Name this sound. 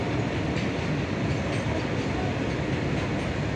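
freight train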